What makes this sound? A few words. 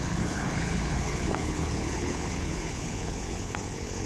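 vehicle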